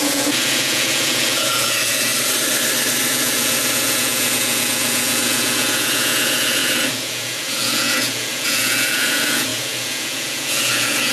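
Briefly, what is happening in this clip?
Belt grinder running with a wooden axe-handle blank pressed against its abrasive belt, sanding the wood in several passes with short breaks where the pressure eases.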